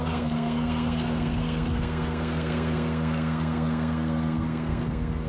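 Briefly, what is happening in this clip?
Level crossing barrier machine's motor running as the barriers rise.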